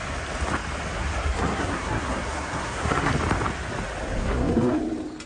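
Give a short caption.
Open-sided safari bus moving along a forest track: a steady low engine rumble with wind noise through the open sides.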